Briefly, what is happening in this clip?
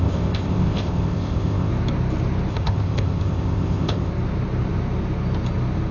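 Engine running steadily at a constant speed.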